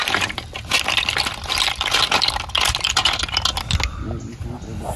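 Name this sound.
snail shells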